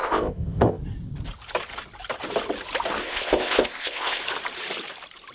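Wooden form boards knocking together as they are stacked, then, from about one and a half seconds in, water sloshing and splashing as a dog wades in a plastic stock tank.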